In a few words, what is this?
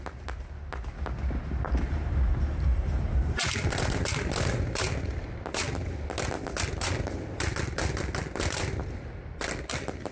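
fireworks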